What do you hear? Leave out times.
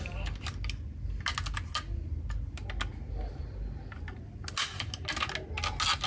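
Small, irregular clicks and snaps of a die-cast metal toy ambulance's hinged rear door and bonnet being opened and pressed shut by hand.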